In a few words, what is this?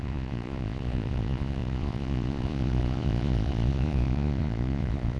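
road traffic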